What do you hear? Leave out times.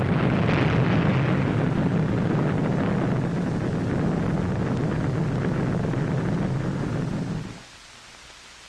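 Explosion roar on an old film soundtrack, standing for the atomic bomb blast.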